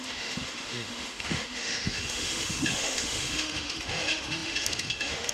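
Mountain bike rolling fast over a bumpy dirt trail: steady wind rush on the microphone with tyre rumble and scattered knocks and rattles from the bike over bumps.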